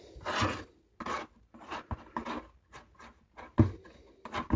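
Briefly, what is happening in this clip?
Paint being stirred and scraped by hand in a small plastic cup: soft, irregular rubbing and scraping strokes, one after another.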